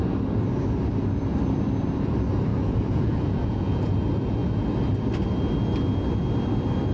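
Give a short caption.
Cabin noise of a Boeing 737 MAX 8 descending on approach, heard from a window seat over the wing: a steady rush of airflow with the hum of its CFM LEAP-1B engines.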